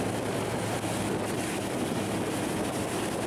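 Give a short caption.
Motorboat engine running steadily at speed while towing, with rushing wake water and wind buffeting the microphone.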